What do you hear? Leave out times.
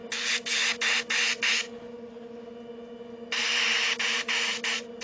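Airbrush spraying paint in many short hissing bursts as the trigger is pulled and released, with a steady hum behind.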